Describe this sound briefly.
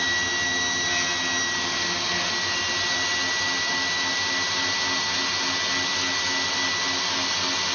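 Table saw motor running with a steady high whine.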